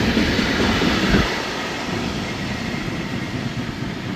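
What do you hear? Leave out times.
Container wagons of a freight train rolling past, the wheels clattering in a steady rhythm over the rail joints with a heavy rumble.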